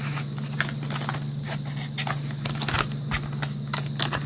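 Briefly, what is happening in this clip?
Hobby knife slicing and scraping through the plastic blister packaging of a long-reach butane lighter.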